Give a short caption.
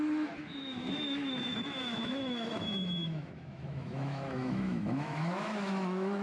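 Rally car engines at full throttle, accelerating hard up through the gears, the pitch climbing and dropping back at each shift as cars pass in turn.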